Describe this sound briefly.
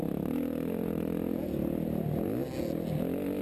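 KTM 350 XC-F single-cylinder four-stroke dirt bike engine under race throttle, its pitch repeatedly rising and dropping as the rider accelerates, shifts and backs off.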